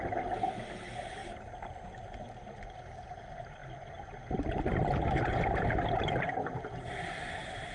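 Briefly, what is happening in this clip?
Scuba diver breathing through a regulator underwater.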